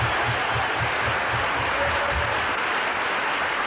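Large audience applauding, a steady wash of clapping that begins to taper off near the end.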